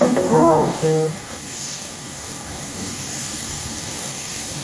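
A short wordless voice sound in the first second or so, its pitch rising then falling. After it comes a steady hiss of water running from a kitchen tap into the sink.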